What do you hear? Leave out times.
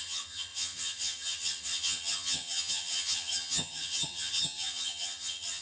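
Hacksaw cutting through an Okudo suita natural Japanese whetstone with fast, even back-and-forth strokes. A few light knocks come first.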